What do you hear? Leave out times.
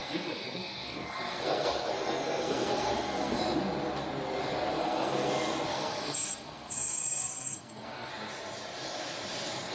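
Steady, busy hall noise with indistinct voices in the background.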